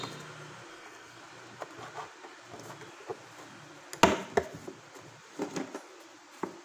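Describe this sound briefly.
A plywood board and a plastic electric-fan base handled and knocked together.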